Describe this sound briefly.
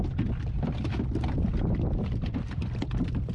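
Wind buffeting the microphone over water sloshing against a small wooden fishing boat, with a steady low rumble and many irregular knocks and thumps as queen fish are hauled aboard on a handline and land on the boat's floor.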